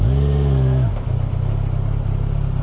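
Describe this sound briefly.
Kawasaki Z1000SX's inline-four engine running at low speed, a steady low hum.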